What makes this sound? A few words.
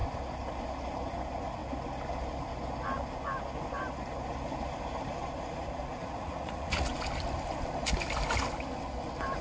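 bird, fish splash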